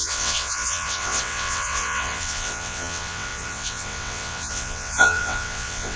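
Raw-banana vadas deep-frying in hot oil on a medium flame, a steady sizzle as they turn golden brown. A single sharp knock a little after four and a half seconds in, the metal slotted spoon against the pan.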